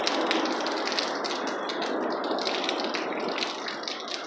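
Crickets chirping in quick repeated pulses over a steady rushing of rain during a night-time thunderstorm.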